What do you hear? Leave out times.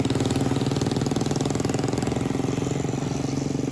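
Steady passing traffic of motorcycles and cars on a hill road, engines running.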